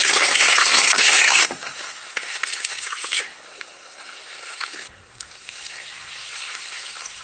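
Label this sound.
water splashing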